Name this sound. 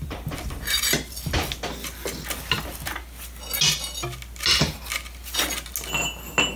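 pry tools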